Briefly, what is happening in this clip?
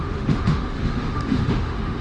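Kyiv metro train running over a bridge, heard from inside the car: a steady rumble of wheels on rails with scattered clicks from the rail joints and a faint steady whine.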